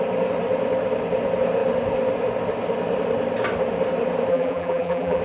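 Steady mechanical hum with one faint click about three and a half seconds in.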